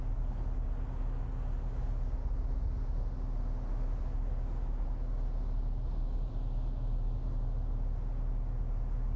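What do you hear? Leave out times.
Ferry's engine running with a steady, loud low drone, heard from aboard the moving ship.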